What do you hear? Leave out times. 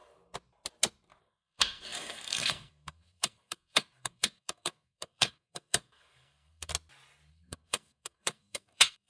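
Small magnetic balls clicking as they snap onto one another.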